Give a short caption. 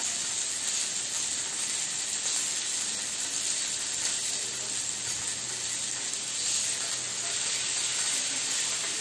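Strips of pork belly sizzling steadily on a tabletop grill plate, with a few light clicks as the meat is moved.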